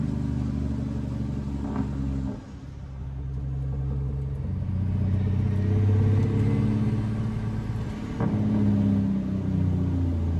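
Cat C13 diesel engine of a Kenworth W900 on the jake brake, heard from inside the cab: a deep, steady engine note that cuts off sharply about two and a half seconds in, then builds back up and changes again about eight and a half seconds in.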